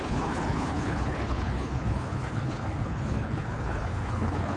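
Steady city street traffic noise: cars passing on a multi-lane road, with a low rumble of engines and tyres.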